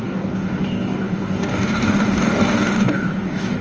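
Single-needle lockstitch ('singer') sewing machine running, stitching neck tape onto a jersey neckline, with a fast even rattle of stitches over a low motor hum. The stitching grows louder from about one and a half seconds in until about three seconds.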